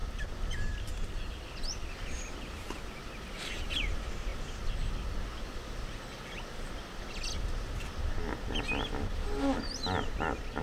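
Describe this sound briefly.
Birds chirping in short rising notes over wind buffeting the microphone.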